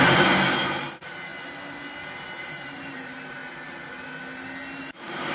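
Electric meat grinder motor running as beef chunks are fed through its coarse 8 mm plate. It starts with a short rising whine and then runs steadily, breaking off abruptly twice: quieter in the middle stretch, louder again near the end.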